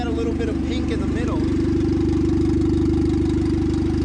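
Turbocharged Honda Civic D16 four-cylinder engine idling steadily while air is burped out of its cooling system through a coolant funnel.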